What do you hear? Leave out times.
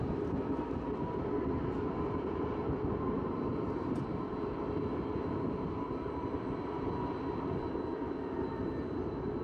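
Bergen Light Rail tram running along street track: a steady rolling and running noise, with a faint steady whine over it.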